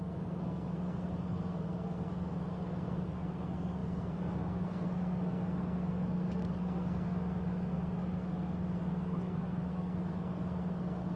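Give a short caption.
A steady, low mechanical hum with one constant low tone, like a running engine or motor, and a few faint, short high-pitched chirps.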